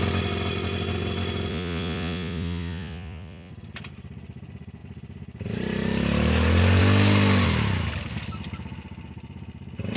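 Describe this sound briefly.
Yamaha Grizzly 90 youth ATV's small single-cylinder four-stroke engine revving up in about five long bursts and dropping back to idle between them, as it tries to pull through deep mud.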